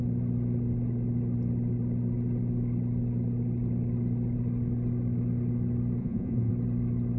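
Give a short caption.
Steady mechanical hum of reef-tank water pumps heard underwater.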